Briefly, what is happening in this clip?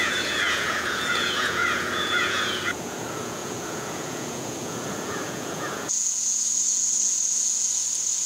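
Outdoor woodland ambience: a steady high-pitched hiss.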